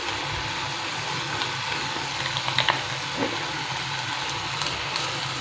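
Eggplant slices simmering in a pan of shallow salted water over a high gas flame: a steady hiss with scattered small pops and crackles, a cluster of them around the middle.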